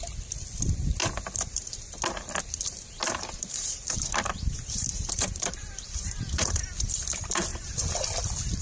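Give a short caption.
Irregular sharp clicks and taps as a cast net is handled over a wooden dugout boat, its weighted edge and the catch knocking against the hull.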